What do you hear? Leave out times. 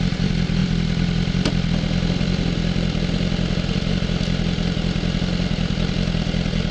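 Petrol-station fuel dispenser running steadily, its pump humming as petrol flows through the hand-held nozzle into a motorcycle's tank during refuelling.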